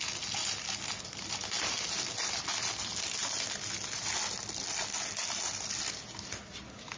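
Thin clear plastic wrapper crinkling and crackling as it is torn open and pulled off a USB wall charger, dying away about five and a half seconds in.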